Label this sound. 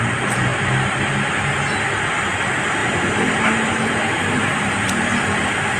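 wind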